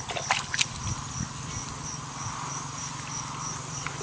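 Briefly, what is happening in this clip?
Insects chirping in steady, evenly spaced high pulses over a low steady hum, with a few wet squelches and small splashes from hands groping through shallow mud and water.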